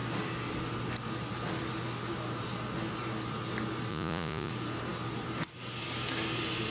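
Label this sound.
machinery hum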